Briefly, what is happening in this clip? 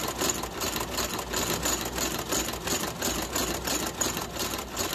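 Lockstitch outsole stitching machine running steadily, sewing a rubber sole to a boot's welt with a rapid, even clatter of stitches.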